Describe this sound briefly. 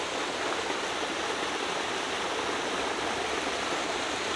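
Clear mountain stream rushing steadily over rocks and spilling down a small cascade between boulders.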